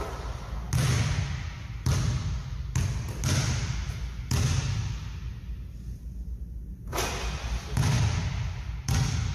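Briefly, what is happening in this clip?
A basketball bouncing on a hardwood gym floor, dribbled between shots: about a dozen sharp bounces, each echoing in the gym.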